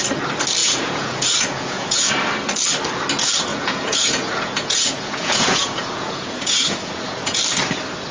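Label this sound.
ratchet wrench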